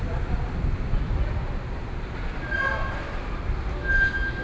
Tianxiang Rd., Zhongshan Dist. - Walking at night in a small way
Walking at night in a small way, Traffic Sound
Please turn up the volume a little. Binaural recordings, Sony PCM D100+ Soundman OKM II
Zhongshan District, Taipei City, Taiwan, April 2014